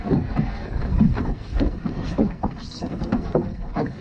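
Water slapping and splashing irregularly against the hull of a small sailing boat under way, over a steady rush of wind on the microphone.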